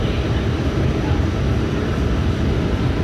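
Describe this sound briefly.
Subway train running steadily along an elevated track, heard from inside the car: an even, low rumble of wheels and running gear.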